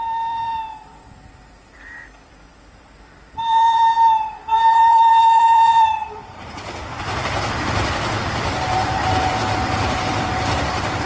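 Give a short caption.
Vande Bharat Express electric trainset sounding its horn.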